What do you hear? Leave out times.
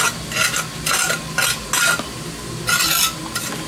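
Steel brick trowel working mortar on a brick wall.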